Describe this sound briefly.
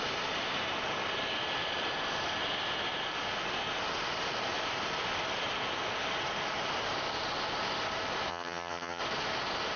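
Helicopter cabin noise in flight: a steady, loud rush of rotor and turbine, with a few steady high tones running through it.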